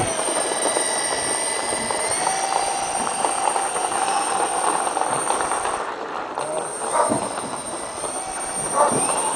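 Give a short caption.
Four brushless electric motors and propellers of an RC C-130 Hercules model whining as the throttle is worked during taxiing.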